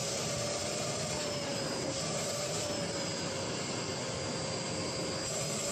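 Vacuum cleaner running steadily, its hose nozzle held to a cat's fur. The motor gives a steady whine that wavers slightly in pitch over an even rush of air.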